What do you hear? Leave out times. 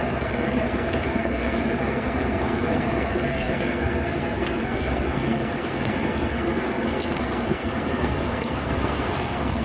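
Small fishing boat under way on choppy water. Its motor runs steadily under wind and water rushing past the hull, with a few light knocks scattered through.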